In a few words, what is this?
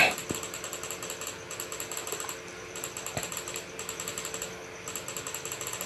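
ticking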